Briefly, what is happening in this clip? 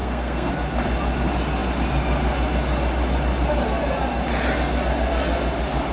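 Passenger train coaches rolling slowly out of the platform: a steady low rumble of running gear, with faint high wheel squeals on and off.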